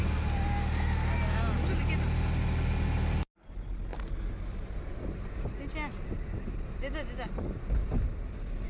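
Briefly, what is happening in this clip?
Road noise inside a moving car.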